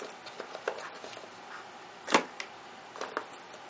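Light clicks and taps of washi tape rolls being handled and set into the compartments of a cardboard drawer organizer, with one louder knock a little past halfway.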